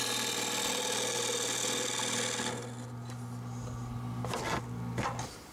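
Bowl gouge cutting green apple wood spinning on a mini lathe: a steady shearing hiss over the lathe motor's hum. The cut stops about two and a half seconds in, leaving the motor hum alone; the hum stops about five and a half seconds in. Two knocks come near the end.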